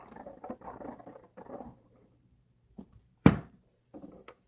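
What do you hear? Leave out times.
Rustling handling noise.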